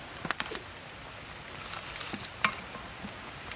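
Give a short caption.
Steady high-pitched insect drone.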